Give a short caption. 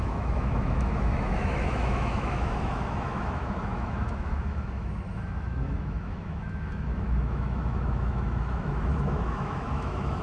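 Car engine and tyre noise from inside a moving car's cabin, a steady low hum whose pitch shifts with speed.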